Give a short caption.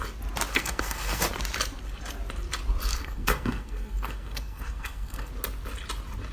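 Close-miked eating sounds: biting into, tearing and chewing braised chicken leg, with wet smacks and crunches and several louder bursts of biting. A steady low hum runs underneath.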